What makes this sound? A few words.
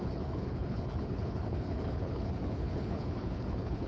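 boat engine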